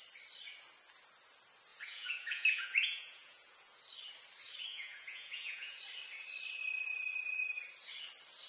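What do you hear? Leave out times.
Steady, high-pitched drone of forest insects throughout, with small birds calling over it in repeated clusters of quick falling chirps and a few short level whistles.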